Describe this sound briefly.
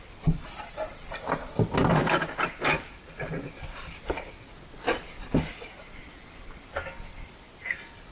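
Sheet-metal power supply case being handled and turned over by hand: scattered knocks, clicks and rubbing.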